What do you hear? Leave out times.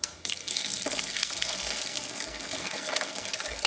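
Hot water and udon noodles poured from a saucepan into a metal mesh colander.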